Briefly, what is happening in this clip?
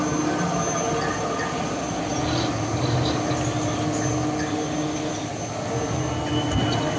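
An aging Top Spin thrill ride running its cycle: a steady mechanical hum from its drive, with creaks from the moving structure.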